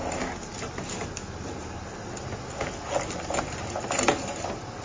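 Thick blue crab pasta sauce sputtering and popping in a pan over a high flame as the last of its liquid cooks off: irregular small pops and crackles over a low steady hiss.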